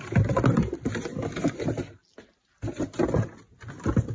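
A cardboard box and paper instruction sheets being handled and shifted on a desk: irregular scuffing, rustling and light knocks, with a brief dead-silent gap in the middle.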